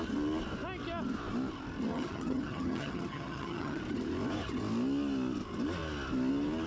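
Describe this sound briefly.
Dirt bike engine being ridden on a woods trail, revving up and down over and over, its pitch rising and falling with the throttle and gear changes.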